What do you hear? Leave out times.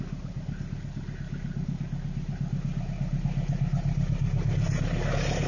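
A CC 204 diesel-electric locomotive approaching, its engine drone growing steadily louder as it nears.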